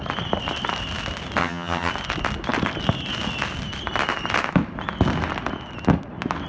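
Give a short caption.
Many fireworks and firecrackers going off at once: a continuous crackle of sharp bangs with louder booms now and then. A high warbling tone runs steadily underneath.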